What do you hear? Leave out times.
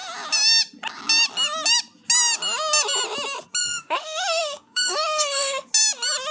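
Rubber chicken squeaker toy squawking over and over as a Border Terrier chews and squeezes it in its mouth.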